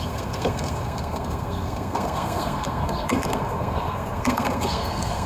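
Hand screwdriver work on the plastic and metal mounting plate of an RV keyless door lock: faint scraping and ticking, with two sharp clicks, a quick double one about three seconds in and a single one about a second later.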